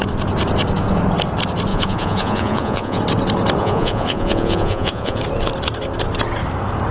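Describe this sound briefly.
A BPS high-carbon-steel bushcraft knife shaving long curls off a hardwood stick.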